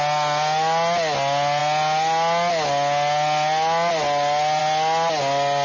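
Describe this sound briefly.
New West 707 two-stroke chainsaw with a 36-inch Oregon bar ripping lengthwise through a log.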